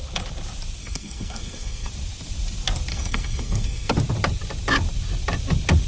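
Lake water lapping and dripping against the side of a kayak, with scattered small clicks and knocks that come more often in the second half, over a low steady rumble.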